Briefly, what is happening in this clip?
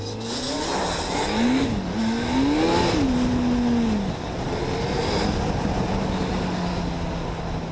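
Sport ATV engine revving up and down while riding, its pitch rising and falling with the throttle.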